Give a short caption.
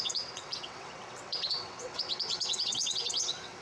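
European goldfinches singing.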